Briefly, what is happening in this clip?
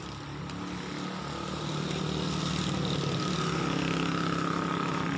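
Road traffic.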